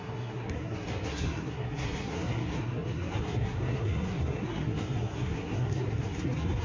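New York City Subway 4 express train running along the track, heard from inside the car: a steady low rumble with scattered clacks and rattles from the wheels and car body.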